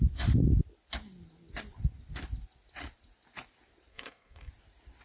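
A hoe blade chopping and scraping through weeds and soil: a low scraping rustle, then a run of sharp clicks, two or three a second, as the blade strikes.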